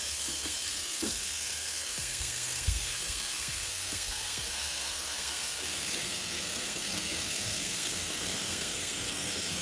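Hot water from a kitchen tap running steadily into a stainless steel sink as it fills, with a brief low knock about two and a half seconds in.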